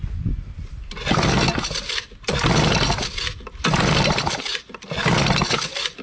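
Recoil starter of an 8 hp Mariner (Yamaha-built) outboard pulled five times in quick succession, about one pull every 1.3 seconds, spinning the engine over with a spark plug out and a compression gauge fitted to take a cylinder's compression reading.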